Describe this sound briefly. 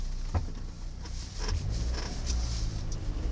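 Off-road 4x4 crawling over a rutted dirt track.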